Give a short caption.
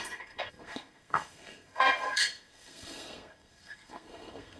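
Dishwasher racks being pulled out on their rollers, with the wire racks rattling and the clean dishes, glasses and cutlery in them clinking.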